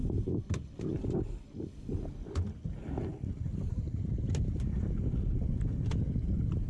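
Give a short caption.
Low rumbling wind and boat noise on a body-worn camera's microphone, with scattered knocks and rubbing against the camera as it is covered and moved.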